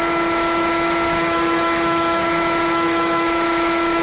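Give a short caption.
Steady hum of a Skywalker FPV plane's electric motor and propeller at constant cruise throttle, several fixed tones over a heavy hiss, as picked up on board and sent down the analog video link.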